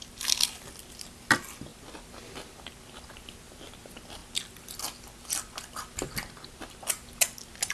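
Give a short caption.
Close-up chewing and biting of crispy battered fried chicken wings, the flaky, crunchy crust crackling in irregular sharp crunches.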